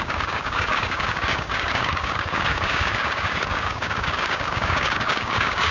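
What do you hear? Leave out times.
Steady rushing wind and road noise from a motorcycle cruising at road speed, with no clear engine note standing out.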